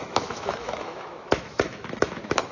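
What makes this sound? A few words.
fireworks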